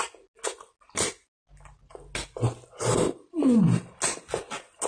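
Close-up eating sounds of a kebab sandwich being bitten and chewed: a run of wet mouth smacks and clicks, with a brief falling hum about three and a half seconds in.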